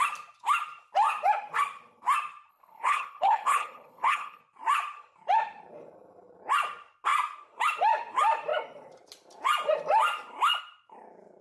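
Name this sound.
dog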